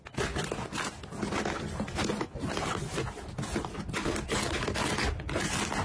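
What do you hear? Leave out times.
Clear plastic bags rustling and crinkling as they are handled and packed into a plastic storage bin, among clicks and knocks of plastic containers being moved and set down.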